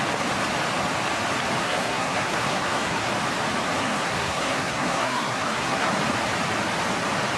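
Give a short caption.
Running water of a forest stream, a steady rushing hiss that does not change.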